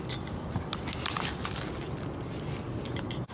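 Scattered small clicks and crackles as a knife cuts around a Chinook salmon's gills and hands work the wet fish on newspaper.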